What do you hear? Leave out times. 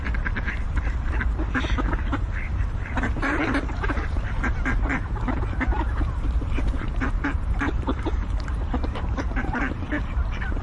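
Many ducks quacking, short calls overlapping in a busy, continuous chatter over a steady low rumble.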